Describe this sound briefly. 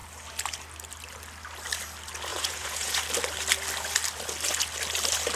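A small dog wading in a shallow stream, its paws splashing the water in short irregular splashes, over the steady trickle of the running creek.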